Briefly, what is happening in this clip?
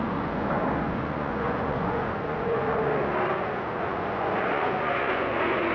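Jet aircraft passing overhead.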